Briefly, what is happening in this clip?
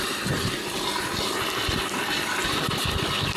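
Water running and splashing in a hydroponic nutrient reservoir tank, a steady wash of noise with a few low handling bumps.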